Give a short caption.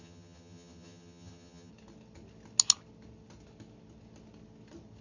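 Wire whisk stirring flour into cake batter in a glass bowl, faint light clicks throughout as the wires tick against the glass.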